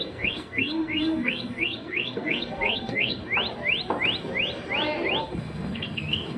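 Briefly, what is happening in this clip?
Recorded rufous paradise flycatcher call played through an exhibit's loudspeaker.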